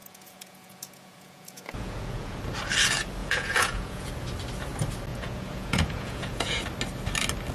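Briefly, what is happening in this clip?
Kitchen food-preparation handling sounds: sharp clicks and taps of utensils and a plate, and soft rubbing and scraping, over a low steady hum.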